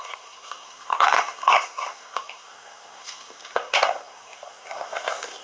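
Hard, dry cat dental treats being crunched by a pet in separate sharp bites: the loudest two about one to one and a half seconds in, another about three and a half seconds in, and a short run of smaller crunches a second later.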